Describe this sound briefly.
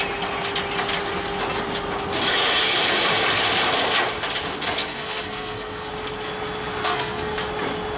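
Dump trailer's hydraulic pump whining steadily as the bed is raised to tip a load of scrap.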